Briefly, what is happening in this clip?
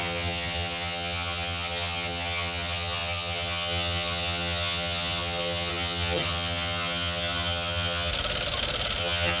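Super-8 film projector running: a faint, steady mechanical whir.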